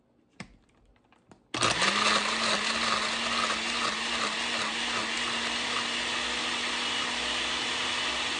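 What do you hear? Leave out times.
A few short knocks as ice is tipped into a countertop blender jar.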